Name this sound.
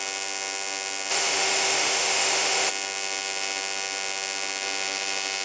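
TIG welder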